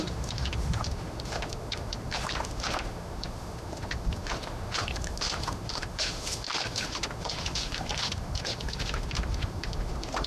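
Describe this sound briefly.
Water slapping and splashing against the hull of a small Snark sailboat under way, in many quick, irregular splashes over a low rumble.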